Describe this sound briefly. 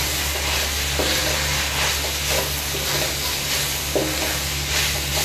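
Shredded cabbage, carrot and chicken sizzling in sauce in a metal wok while a wooden spatula stirs and turns them, with a few soft scrapes against the pan. A steady low hum runs underneath.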